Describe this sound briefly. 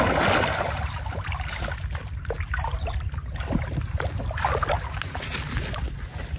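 Water splashing and sloshing as people wade and work by hand in a shallow muddy river.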